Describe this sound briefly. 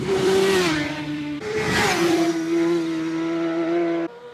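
Racing motorcycles passing flat out one after another, each high-revving engine note dropping in pitch as the bike goes by. The passes are cut together, so the sound changes abruptly several times.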